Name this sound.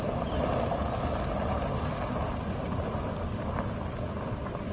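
truck engine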